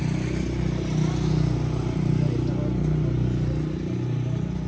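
Motorcycle engine idling steadily close by.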